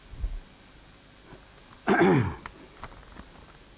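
A man clears his throat once, about two seconds in, followed by a few faint clicks.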